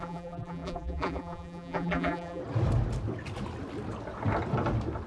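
Fishing gear handled on a boat deck: scattered sharp clicks and knocks, with a low thud about two and a half seconds in.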